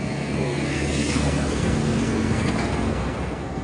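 A motor vehicle running close by, its engine hum and road noise swelling over the first second, holding, then easing off toward the end, like a vehicle passing on the road.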